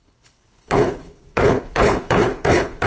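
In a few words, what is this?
hammer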